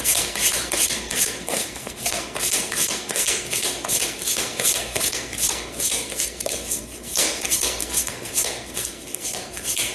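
A tarot deck being shuffled by hand: a quick, irregular run of card flicks and slaps, several a second.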